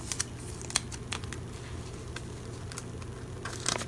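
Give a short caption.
Clear plastic binder pocket pages crinkling, with scattered light clicks and rustles as a photocard is handled and slid into a sleeve, over a low steady hum.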